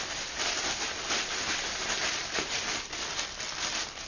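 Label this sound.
plastic bag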